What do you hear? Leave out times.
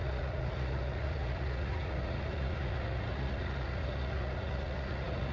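Adventure motorbike engine running steadily while riding, with no noticeable change in revs.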